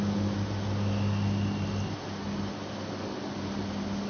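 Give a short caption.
A steady low motor hum, like an engine running at constant speed.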